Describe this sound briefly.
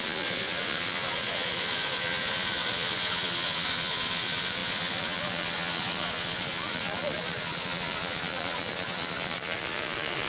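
Veteran car engines running at a standstill, with a rapid ticking beat, under the chatter of a crowd.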